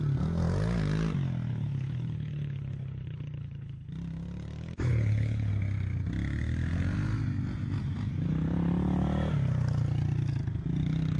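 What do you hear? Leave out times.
Small dirt bikes riding a dirt track, their engines repeatedly revving up and easing off as they accelerate and slow around the course.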